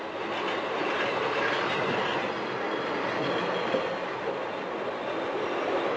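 Passenger train coaches passing close by, with the steady noise of wheels running on the rails, growing a little louder near the end.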